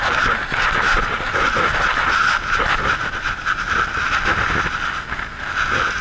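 Handling noise: irregular knocks and scrapes as a DSLR camera and its strap are handled right against the body-mounted camera, the sharpest knock about half a second in, over a steady background hiss.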